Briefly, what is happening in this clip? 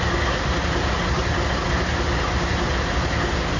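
GE diesel locomotive idling at a standstill, a loud, steady, unchanging engine drone.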